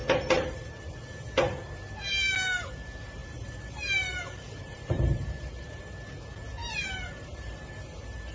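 A cat rattling a metal door bolt in quick clanks for about a second, one more knock a second later, then meowing three times, each meow falling in pitch, with a dull thump between the second and third meow.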